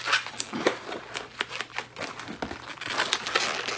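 Latex modelling balloons being handled and twisted together: irregular rubbing, crinkling squeaks and small clicks, getting busier near the end.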